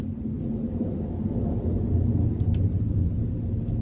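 A low, steady rumble with a couple of faint clicks.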